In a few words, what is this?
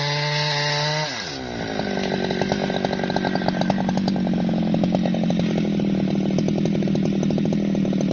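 chainsaw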